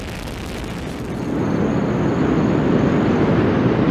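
Delta IV Heavy rocket's three RS-68A liquid-hydrogen engines at full thrust just after liftoff: a low, rough noise that grows louder from about a second in.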